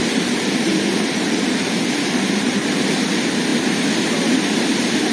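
Steady, even rush of a waterfall's falling water, unbroken and with little deep rumble.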